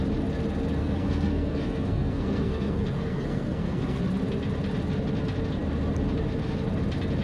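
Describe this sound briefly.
Skid steer running under load with a Jenkins 60-inch hydraulic brush mower spinning, cutting through tall weeds and brush. The sound is a steady, dense machine noise with a constant hum.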